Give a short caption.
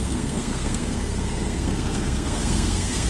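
Steady hiss and low rumble of a gas grill running hot, at about 350 to 400 degrees, with a few faint crackles.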